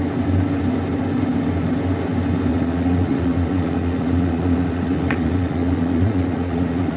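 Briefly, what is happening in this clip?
A steady mechanical hum from a running kitchen appliance, with a few faint light ticks as a knife cuts through tomatoes on a chopping board.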